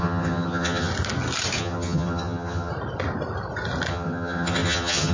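Sugarcane being bitten and torn with the teeth: sharp cracks of the fibrous stalk splitting, one about one and a half seconds in and a quick cluster near the end, the last the loudest.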